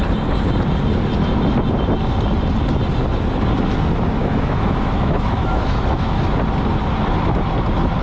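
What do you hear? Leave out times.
Steady heavy wind rumble on a bike-mounted camera's microphone as a road bicycle rides at racing speed.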